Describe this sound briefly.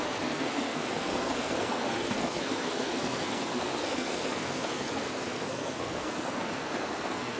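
Shallow mountain creek rushing steadily over granite slabs in a small cascade, a continuous even wash of water noise.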